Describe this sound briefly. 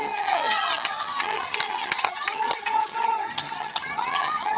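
Voices shouting and calling across an outdoor football pitch during play, with a few sharp knocks among them.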